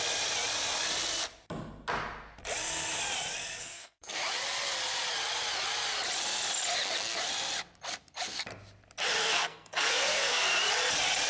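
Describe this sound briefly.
Power drill boring holes through elk antler handle scales, in short runs that start and stop abruptly, its whine wavering as the bit bites into the antler.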